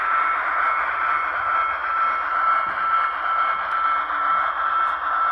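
Broadway Limited N-scale Union Pacific Big Boy's onboard DCC sound decoder playing steam locomotive running sounds through its tiny speaker as the model moves, a pulsing hiss with a steady high-pitched tone underneath.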